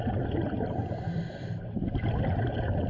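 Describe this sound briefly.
Scuba diver breathing through a regulator underwater.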